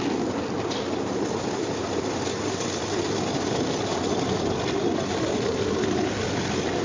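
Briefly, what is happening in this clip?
Gas walk-behind push mower engine running steadily while mowing grass, dipping a little in level late on and coming back up.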